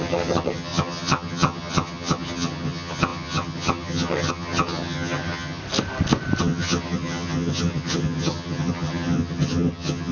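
Large kitchen knife chopping spring onions on a round wooden chopping board: quick, uneven knife strikes on the wood, several a second.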